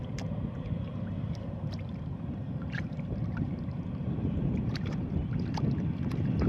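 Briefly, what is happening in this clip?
Low wind rumble on the microphone, with scattered small splashes and squelches of hands groping through muddy water in a dug hole.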